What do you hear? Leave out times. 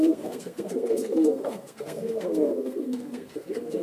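Domestic pigeons cooing over one another in repeated low, rolling phrases, with a couple of brief rustles among them.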